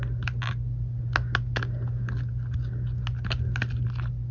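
Plastic stick poking and stirring thick shampoo slime in a small plastic tub, giving irregular sharp clicks and taps over a steady low hum.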